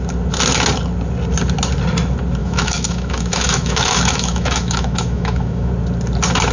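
Thin clear plastic bag crinkling and rustling in irregular bursts as it is handled and pulled open.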